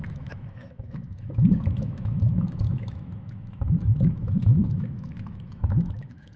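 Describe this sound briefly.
Muffled underwater water noise on a GoPro in its housing near the 70 m seabed.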